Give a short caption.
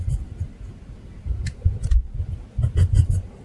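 Pencil drawing on paper: short scratching strokes in quick bursts with brief pauses.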